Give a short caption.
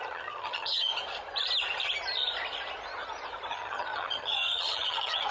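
Waterfowl calling: many overlapping wavering calls.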